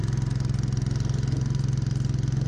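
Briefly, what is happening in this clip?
Two-stage snowblower engine running steadily under load, a constant low hum with a hiss above it.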